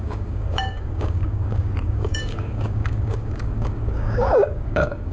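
Close-miked eating sounds: small wet clicks and smacks as a lump of eba is pinched off by hand, then a loud burp near the end.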